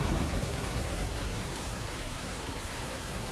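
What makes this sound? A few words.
rain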